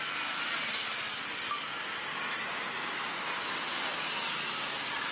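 Cars and a motorcycle driving slowly past, giving a steady mix of engine and traffic noise. A Mercedes-AMG GT's twin-turbo V8 passes close in the second half.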